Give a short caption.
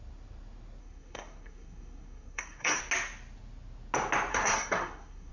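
Small glazed stoneware jars and their lids clinking and knocking against each other and the counter as they are picked up and set down.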